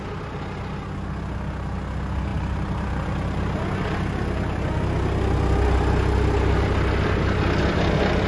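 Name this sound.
tractor engine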